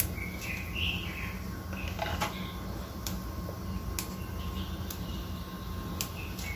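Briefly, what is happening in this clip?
Fresh basil leaves being picked off their stems by hand: scattered light clicks and snaps over a steady low hum.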